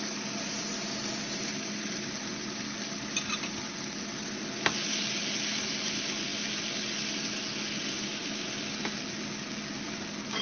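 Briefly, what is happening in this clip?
Pieces of beef steak sizzling in a frying pan as they are turned with metal tongs, with a few sharp clicks of the utensils against the pan.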